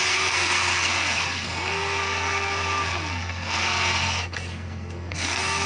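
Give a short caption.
Small electric gear motors of a toy remote-control excavator whirring in repeated short spurts as the arm and bucket move. Each spurt rises in pitch as the motor starts and drops as it stops, over a steady low hum.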